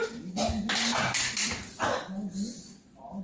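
A dog barking a few times in short, sharp bursts, with a voice underneath.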